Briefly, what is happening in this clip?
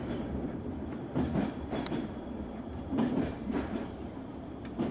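Train running, heard from on board: a steady low rumble broken by irregular clacks of the wheels over rail joints.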